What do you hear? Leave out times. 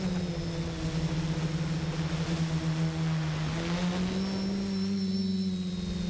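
SK450 quadcopter's electric motors and propellers heard from on board: a loud steady hum with a high whine above it.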